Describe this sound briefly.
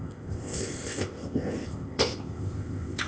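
Eating sounds: a person eating by hand, chewing with scattered wet clicks and smacks.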